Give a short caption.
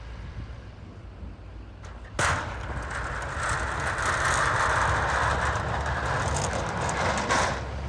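Snowplow pickup truck's engine running as its plow blade pushes and scrapes snow across the pavement, with scattered knocks.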